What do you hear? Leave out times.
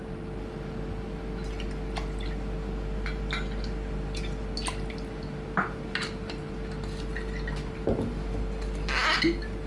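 Stainless steel bar tools in use: a jigger and shaker tins clinking and knocking a few times, with brief pours of liquid as ingredients are measured into the shaker, over a steady low hum.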